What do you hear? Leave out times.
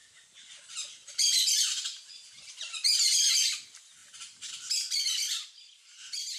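Ducklings peeping: rapid, shrill peeps in repeated bursts.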